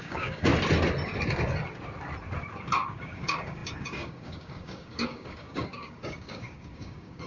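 Steel shuttering for a concrete median crash barrier being worked on by hand: scattered short metal clinks and knocks. About half a second in there is a louder burst of noise lasting about a second.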